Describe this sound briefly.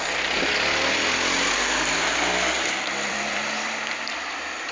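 A car passing by on the street.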